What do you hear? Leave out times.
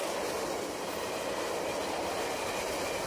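VIA Rail passenger train's stainless steel cars passing at track speed, a steady rumble and clatter of wheels on the rails.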